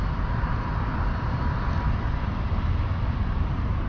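Steady outdoor city noise: distant traffic with a low rumble, a faint steady whine running through it, and a few brief light clicks.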